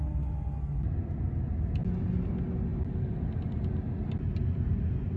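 Motor vehicle running on the road, a steady low rumble with faint humming tones; its character changes abruptly about a second in, and a few light clicks come later.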